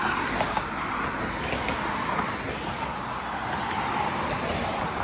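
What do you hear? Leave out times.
Road traffic on a multi-lane street.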